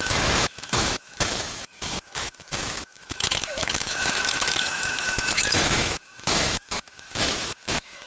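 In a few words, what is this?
MIG welder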